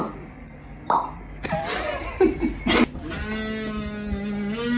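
Two sharp pops about a second apart, then a few short vocal sounds and a steady held note with a buzzy, overtone-rich voice quality lasting about two seconds, rising slightly near the end.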